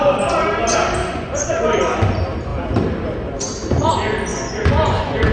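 Basketball being dribbled on a hardwood gym floor during play, the bounces ringing in a large gym over voices and shouts from the crowd.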